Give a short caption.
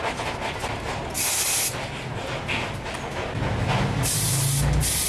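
Aerosol spray-paint can hissing in many short bursts, started and stopped again and again, as grey paint is sprayed onto metal parts.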